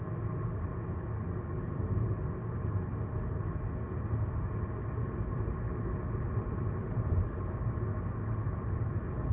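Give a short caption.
Lexus IS300's 2JZ-GE inline-six, breathing through a Flowmaster resonator and the stock muffler, running with a steady low rumble.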